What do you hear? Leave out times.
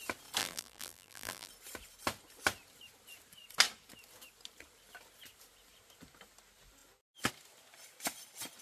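Hand tools striking and chopping bamboo.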